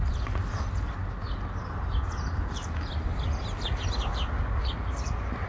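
Small birds chirping, many short quick chirps in a scattered series, over a steady low rumble.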